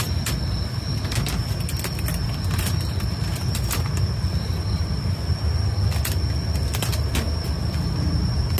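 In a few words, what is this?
clicks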